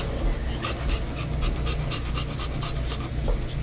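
A dog panting quickly, about three to four breaths a second, over a steady low hum.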